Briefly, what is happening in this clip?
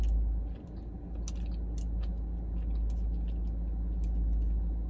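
Close-up chewing of a dense, soft chocolate bourbon ball: many short wet mouth clicks and smacks throughout.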